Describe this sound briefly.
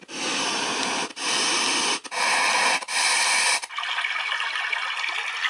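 Avantek white noise machine playing loud hissing noise that changes character several times with short breaks between, as its sound settings switch.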